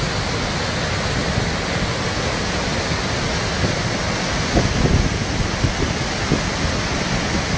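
Steady rushing of a flooded river's muddy torrent sweeping through a town, with a couple of brief louder low bumps about four and a half seconds in.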